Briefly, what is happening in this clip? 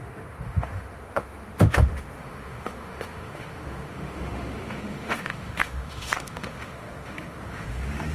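A door being handled.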